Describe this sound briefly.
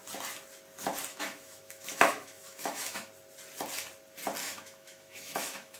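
Kitchen knife chopping a red kapya pepper on a wooden cutting board.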